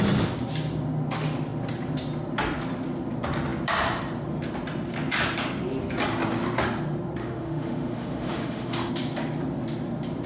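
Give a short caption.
Installation work on a plastic wall dispenser: short runs of a cordless drill driving screws, among many sharp knocks and clatters of the plastic housing and cover being handled and fitted, over a steady low hum.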